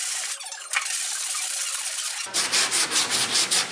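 Hand sanding block with sandpaper being worked over body filler on a car fender, block sanding the filler level. It starts as a steady sandpaper hiss, then about halfway through turns into quick rasping strokes, about six a second.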